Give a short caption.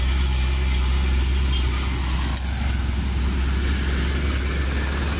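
Diesel truck engine running close by, a steady low drone with road and traffic noise over it.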